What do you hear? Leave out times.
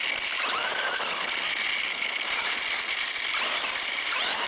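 RC car's motor and drivetrain whining close up from on board, the pitch rising and falling as it speeds up and slows, with tyres running through grass.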